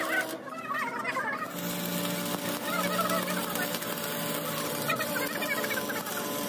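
Stick-welding arc crackling and hissing as an electrode lays weld onto a worn excavator bucket pin to build it back up; the crackle stops for about a second near the start and then resumes. Repeated warbling, bird-like calls sound over it.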